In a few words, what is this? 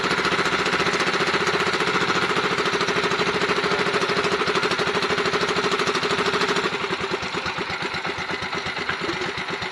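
boat engine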